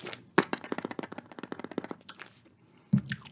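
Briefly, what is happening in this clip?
A plastic jar of dry-roasted peanuts handled and turned close to the microphone, the peanuts rattling and crunching inside in short irregular bursts, with gum chewing.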